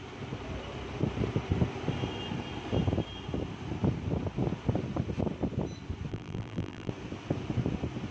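LCD separator machine running with a steady mechanical noise, with rapid, irregular low scraping and knocking as cracked touch glass is worked off a phone display on its heated plate.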